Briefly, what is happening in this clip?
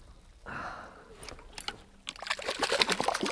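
Water splashing and sloshing beside a kayak as a hooked bonito is reeled up to the surface, in several short washes.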